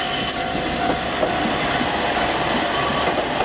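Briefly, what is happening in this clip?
Two-car JR Kyushu KiHa 47 diesel railcar set rolling slowly through yard trackwork, its diesel engines running, with high wheel squeals coming and going.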